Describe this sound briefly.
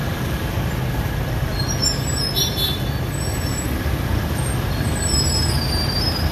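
Street traffic: a steady low rumble of motorbike and tuk-tuk engines.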